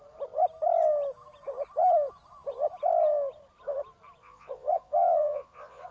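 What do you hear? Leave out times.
Spotted dove cooing.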